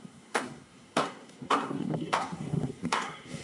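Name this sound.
hammer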